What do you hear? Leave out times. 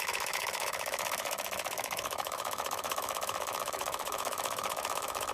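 Homemade two-cylinder solenoid engine running fast: a rapid, even clatter of its plungers and switching contacts.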